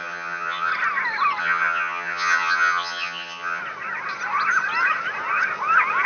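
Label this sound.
birds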